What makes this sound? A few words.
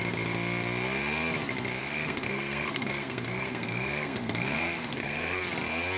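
model airplane engine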